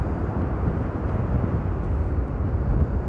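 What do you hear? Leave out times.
Stormy sea surf crashing and washing up a sand beach in strong wind, a steady rushing noise with a deep rumble from wind buffeting the microphone.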